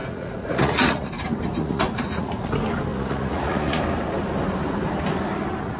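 Brazing torch hissing against a copper line on a refrigeration compressor as the joint is heated to unsweat it, with a burst of metallic clinks and knocks about a second in and a few lighter knocks after as the line comes away from the compressor.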